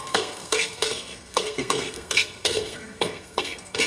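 Metal ladle scraping and knocking against a large metal wok in quick, uneven strokes, about two to three a second, each stroke making the wok ring briefly. Under it, a little oil and chopped ingredients sizzle in the hot wok.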